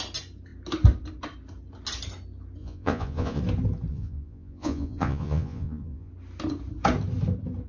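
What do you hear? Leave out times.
A metal spoon scrapes and clinks against a bowl as potato chunks are dropped through a canning funnel into glass mason jars: irregular knocks, clinks and scrapes.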